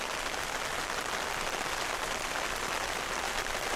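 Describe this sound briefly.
Heavy rain falling steadily: a dense, even hiss packed with the ticks of individual drops.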